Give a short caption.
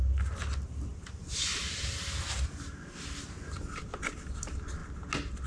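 Plastic wiring-harness connectors on a Honda Motocompacto electric scooter being pulled apart and handled: scattered sharp clicks and rustling of cables.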